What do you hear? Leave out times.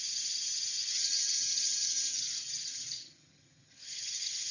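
Small yellow plastic-geared DC motor (TT-style gearmotor) spinning a toy wheel, with a gear whine.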